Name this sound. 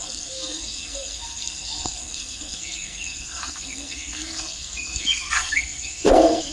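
chicken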